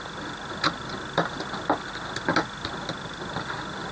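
A handful of short, sharp knocks and taps as hands rub pepper into a raw beef steak on a ceramic plate and turn it over, the plate knocking on the table.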